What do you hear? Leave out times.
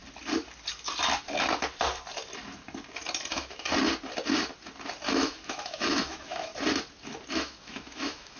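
Close-miked biting and crunching of frosty ice nuggets.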